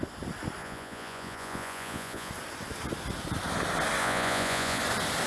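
Ocean surf breaking on the shore: the rush of a wave swells to a peak about three and a half seconds in and then eases. Gusts of wind buffet the microphone.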